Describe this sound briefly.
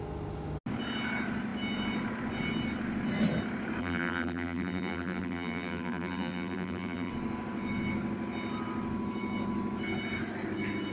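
Hydraulic baling press running: its electric motor and hydraulic pump give a steady machine hum.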